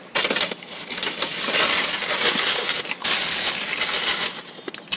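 Paper fast-food packaging rustling and crinkling as it is handled, a continuous rustle for about four seconds that stops shortly before the end.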